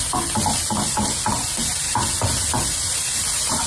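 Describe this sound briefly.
Chopped onion and garlic frying in olive oil in a non-stick frying pan.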